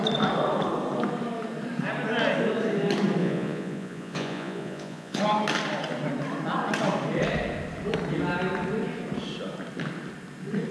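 Badminton rackets striking a shuttlecock during rallies: several sharp cracks at irregular intervals, the loudest near the end, over people talking in a large gym hall.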